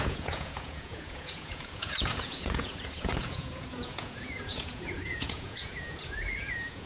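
Bird cage being handled: a few sharp knocks and rattles about two to three seconds in, and a louder rustle near the end. Faint short bird chirps come between them, over a steady high insect buzz.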